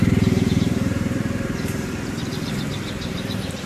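A vehicle engine running with a rapid, even pulsing beat, loudest at first and fading steadily away.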